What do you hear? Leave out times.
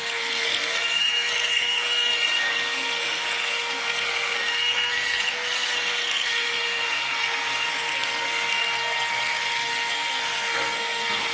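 DeWalt compact router running as the spindle of a CNC router, its bit cutting an engraved letter outline into a wooden board.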